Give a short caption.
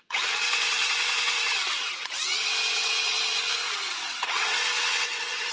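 REX electric copper-pipe reamer running free, its motor giving a steady high whine.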